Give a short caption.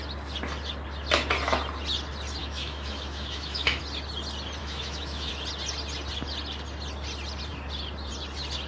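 Metal fork clinking and scraping now and then against a ceramic plate while cutting into a slice of flaky börek.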